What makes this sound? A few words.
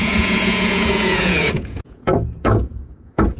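cordless screwdriver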